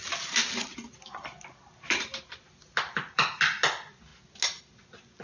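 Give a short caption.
Eggs being cracked and their shells pulled apart over a bowl: an irregular run of sharp taps, clicks and crunches.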